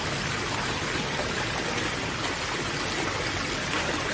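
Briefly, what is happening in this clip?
A steady rush like running water.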